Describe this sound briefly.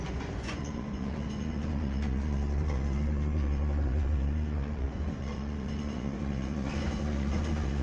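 City transit bus heard from inside the cabin: the engine and drivetrain run steadily while under way.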